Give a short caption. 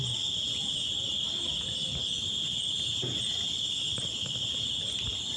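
Night-time crickets chirring in a steady, high-pitched chorus that runs on without a break.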